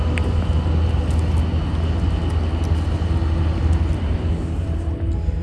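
Steady low drone of an inland cargo ship's diesel engine as the ship comes along the canal and passes close by, with a faint higher hum joining about two-thirds of the way in.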